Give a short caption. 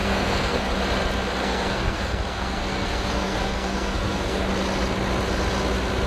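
Fendt 724 tractor's six-cylinder diesel engine running steadily under load, pulling a six-furrow plough in work.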